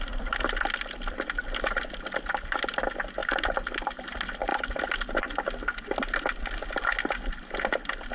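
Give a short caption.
Underwater crackle from snapping shrimp on a rocky reef: a dense, continuous patter of sharp clicks.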